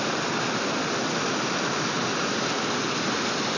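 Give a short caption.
Small waterfall and rock-ledge cascades pouring into a pool: a steady, unbroken rush of falling water.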